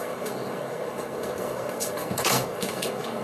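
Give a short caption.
A door's latch and handle.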